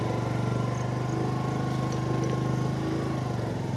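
Small engine running steadily at an even, unchanging pitch.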